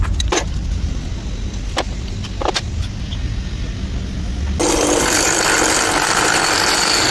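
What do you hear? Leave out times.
A low machine rumble with three sharp clicks.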